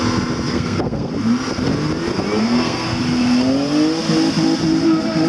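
Mercedes G off-roader's engine revving under load as it pushes through deep mud. The pitch climbs steadily from about one and a half seconds in, then holds high, over a rough churning noise from the tyres in the mud.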